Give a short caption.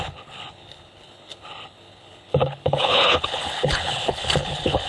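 Gutter vacuum hose suction hissing steadily at the top of a carbon pole, with debris and the pole clicking and knocking.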